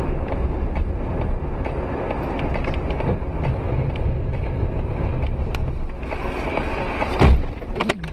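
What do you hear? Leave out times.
Steady engine and tyre noise of a car driving on a wet road, heard from inside the cabin.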